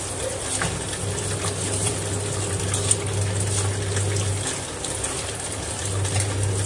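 Wet squelching and slapping of raw chicken pieces as they are mixed by hand with egg, soy sauce and spices in a steel bowl to marinate them. A steady low hum runs underneath and breaks off for about a second past the middle.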